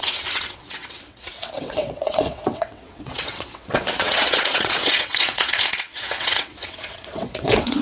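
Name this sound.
paper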